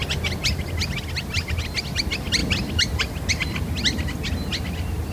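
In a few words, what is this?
bird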